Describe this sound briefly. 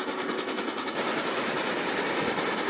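A steam-hauled passenger train passes.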